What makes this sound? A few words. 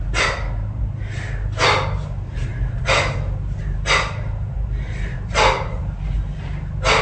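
breathing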